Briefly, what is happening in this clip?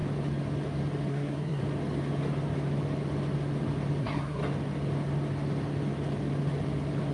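Indesit IDC8T3 8 kg condenser tumble dryer running mid-cycle: a steady low motor hum with the whir of the turning drum and fan, and a few faint ticks.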